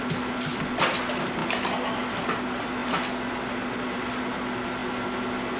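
Containers and bags of frozen food being shifted around in an open freezer: a few light clunks and rustles over the first few seconds, over a steady appliance hum.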